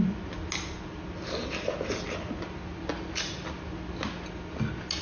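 Close-up eating sounds: a few sharp mouth clicks and smacks of chewing, with soft rustling of fingers picking at food on a plate.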